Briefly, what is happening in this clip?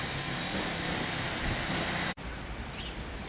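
Steady street noise.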